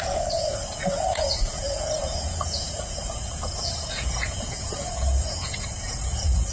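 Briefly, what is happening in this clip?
Outdoor ambience: a steady high-pitched hum under scattered bird chirps, with short clicks and brief rustling bursts now and then.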